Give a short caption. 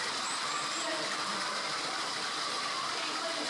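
Steady rush of running water at the enclosure's pool.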